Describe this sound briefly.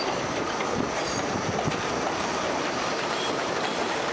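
New York City subway 7 trains of R62A cars running on the elevated Flushing line: a steady rumble with wheels knocking over the rail joints and thin, high squeals from the wheels on the curved track.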